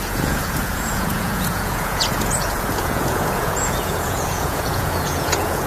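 Small birds, long-tailed tits and a great tit, foraging among sunflower-seed husks: scattered soft pecking clicks and a few faint, very short high call notes, over a low steady rumble.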